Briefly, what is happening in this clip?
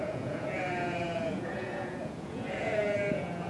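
Livestock bleating, several animals overlapping.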